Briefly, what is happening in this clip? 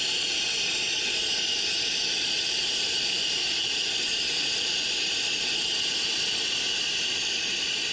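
Brazing torch flame burning steadily as it heats copper refrigerant line joints for brazing: a continuous rushing hiss with a faint whistle.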